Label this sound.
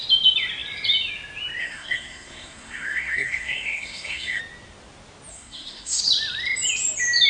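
bird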